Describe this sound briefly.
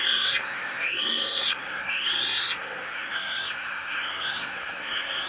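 Bald eagle calling.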